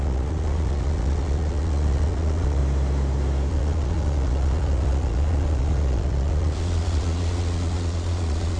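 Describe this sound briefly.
Steady loud drone of a Lockheed C-130 Hercules's four turboprop engines and propellers, heard from inside the aircraft in flight.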